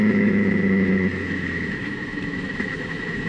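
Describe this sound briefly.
Motorcycle engine heard from on board while riding, its note rising and falling with the throttle through the bends, over wind rushing past the microphone and a steady high whine.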